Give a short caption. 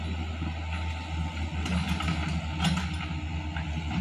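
Hitachi mini excavator's diesel engine running steadily with a low pulsing hum as the machine crawls forward on its tracks through soft earth.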